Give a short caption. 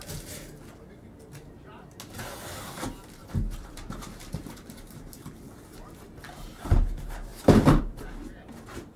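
Cardboard shipping case being opened and the boxes inside handled.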